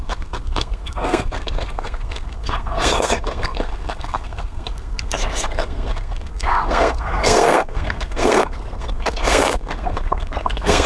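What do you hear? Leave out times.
A person eating close to the microphone: repeated loud slurps of thick noodles from a spicy red broth, with chewing and small clicks of chopsticks between them.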